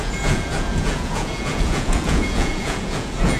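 Narrow-gauge Tweetsie Railroad passenger train heard from aboard, its wheels clicking over the rail joints roughly twice a second over a steady low rumble as it rolls along.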